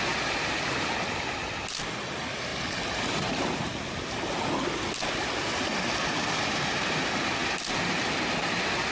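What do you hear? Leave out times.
Small waves washing onto a sandy beach in a steady, gently swelling wash of surf.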